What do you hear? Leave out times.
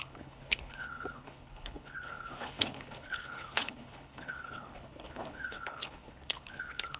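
A person eating papaya salad with rice noodles and raw vegetables: wet chewing and crunching bites throughout.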